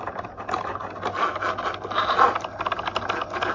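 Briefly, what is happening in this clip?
Cricut Joy cutting machine running a cut: its motors whir in short stops and starts as the mat is fed back and forth and the blade carriage moves across, cutting a design into the sheet. The whirring comes with a steady stream of small clicks.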